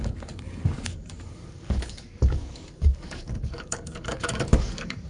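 Footsteps and handling noises while walking: several low thumps at uneven intervals with a scatter of small clicks and rattles between them.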